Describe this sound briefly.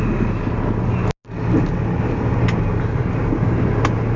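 Kenworth logging truck's diesel engine running steadily under way, heard from inside the cab, with a few light rattles.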